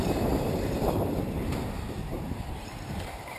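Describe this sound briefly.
Wind rumbling on the microphone.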